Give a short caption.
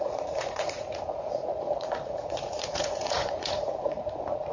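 Plastic bags holding model-kit sprues crinkling and rustling as gloved hands handle them, with irregular crackles and a few sharper clicks, over a faint steady hum.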